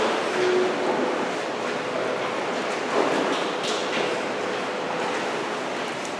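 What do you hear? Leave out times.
Steady room hiss broken by scattered knocks and rustles of paper documents and a cardboard box being handled on tables.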